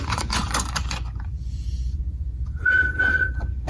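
Small plastic-and-metal clicks and rattles for about a second as a die-cast toy engine is pushed along a plastic playset track, then near the end a single steady whistled note lasting about a second, a person imitating the engine's departing whistle.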